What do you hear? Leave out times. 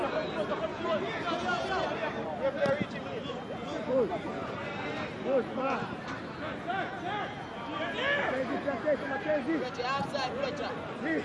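Indistinct voices calling and shouting on and around a football pitch, heard through the pitch-side microphones as a loose babble of separate shouts rather than a roaring crowd.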